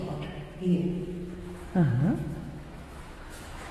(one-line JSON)
{"title": "Amtshaus Pelkum, Hamm, Germany - Ilsemarie von Scheven talks local history in situ", "date": "2014-11-04 11:15:00", "description": "We visit the town hall (Amtshaus) Pelkum with the former city archivist Ilsemarie von Scheven. The 93-year-old guides us through the building along her memories. The staircase and corridors awaken memories; most of the rooms less so; a journey along Ms von Scheven's memories of a time when the archives of the new independent city of Hamm were housed here in the building or rather, were re-created under the careful hands of two, quote von Scheven, \"50-year-old non-specialists\"; a re-creation, literally like a Phoenix rising from the ashes. The women's mission was to \"build a replacement archive for the city\". The town's archives had been burnt down with the town hall in the bombs of the Second World War; the only one in Westphalia, as Ms von Scheven points out.\nWhere the memory leaves us, we explore what can nowadays be found in the building. The head of the city hall himself grants us access and accompanies us.", "latitude": "51.64", "longitude": "7.75", "altitude": "63", "timezone": "Europe/Berlin"}